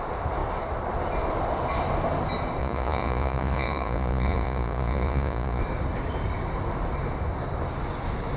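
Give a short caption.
NJ Transit multi-level commuter train rolling past on a far track: a steady rumble of wheels on rail.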